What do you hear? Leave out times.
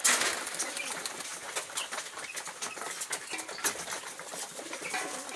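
A flock of kienyeji chickens and domestic pigeons: wings flapping and pigeons cooing.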